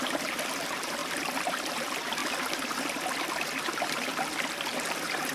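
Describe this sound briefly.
Steady running water of a stream, an even rushing with no change in level.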